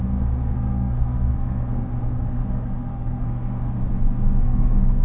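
A steady low hum with a faint hiss, growing somewhat louder about four seconds in.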